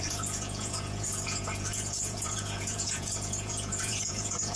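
Aquarium air stone bubbling: a faint, irregular patter of small pops and drips as bubbles break at the water surface, over a steady low hum.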